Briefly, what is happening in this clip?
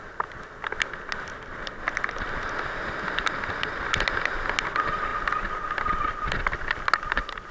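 Bicycle riding over a rough dirt-and-gravel forest track: steady tyre and rolling noise with frequent irregular knocks and rattles over the bumps.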